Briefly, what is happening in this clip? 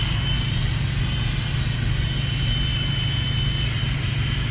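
Engine running steadily at idle: a constant low hum with a thin, steady high whine over it.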